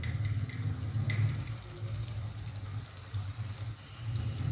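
Potato snacks deep-frying in hot oil in an aluminium kadai: a steady sizzle with scattered crackles, growing louder near the end as fresh pieces are dropped into the oil. A low steady hum runs underneath.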